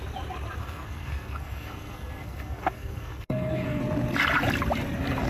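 Outdoor noise with heavy wind rumbling on the microphone and no voices. A sudden cut a little past halfway brings a louder stretch of the same noise with a faint steady hum in it.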